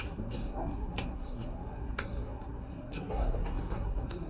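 Close-miked eating sounds: a person chewing a mouthful of rice while mixing rice with the fingers on a plate, with sharp clicks about once a second.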